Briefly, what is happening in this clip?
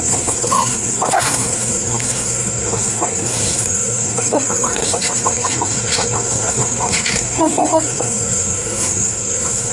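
Barred Plymouth Rock and Hamburg hens clucking softly and now and then while they forage.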